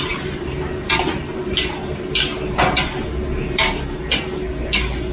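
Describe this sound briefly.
Metal spatula scraping and striking a wok while a large batch of yellow bamboo shoots with fish balls is stir-fried, over a steady low hum.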